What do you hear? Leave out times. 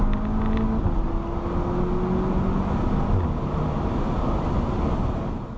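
ABT-tuned Audi S3 Sportback's turbocharged four-cylinder heard from inside the cabin over road noise. It accelerates hard through the gears several times, the revs climbing and dropping at each upshift. Short exhaust burps, a "fart" or "burp", come at the gear changes.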